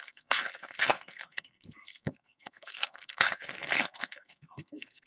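Foil trading-card pack wrappers crinkling and tearing as packs are ripped open and handled. The rustling comes in irregular bursts, loudest about half a second in and again from about two and a half to three and a half seconds in.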